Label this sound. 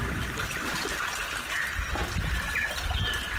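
birds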